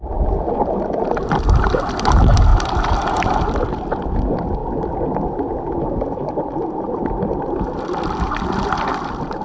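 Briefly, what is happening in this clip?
Muffled water noise picked up by a camera held underwater while snorkeling: a rumbling, gurgling wash, with several stretches of brighter hissing and splashing.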